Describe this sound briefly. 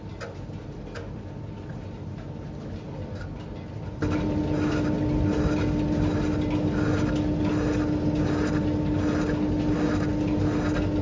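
Metal-turning lathe running, boring out the brazed repair in a bearing bore.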